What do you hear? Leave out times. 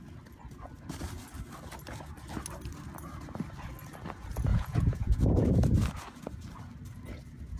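Two dogs play-wrestling in snow: scuffling paws and bumping bodies.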